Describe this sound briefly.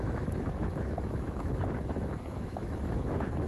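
Running noise of a steam-hauled heritage passenger train, heard from beside the carriage with wind.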